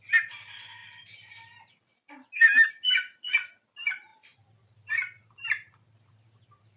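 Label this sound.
junglefowl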